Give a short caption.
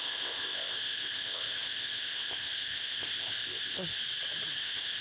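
Steady, high-pitched insect chorus droning without a break.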